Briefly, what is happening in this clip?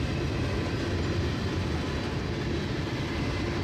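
Freight cars of a merchandise train (covered hoppers and boxcars) rolling past at steady speed: a continuous, even rumble of steel wheels on rail.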